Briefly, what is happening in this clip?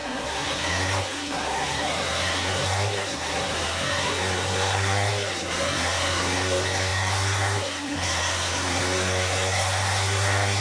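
Kawasaki Ninja 300 parallel-twin engine running on a dyno through a Delkevic stainless steel tri-oval silencer.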